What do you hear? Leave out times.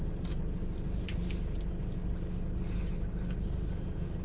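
Motorhome engine running steadily at low speed, heard from inside the cab as a low rumble.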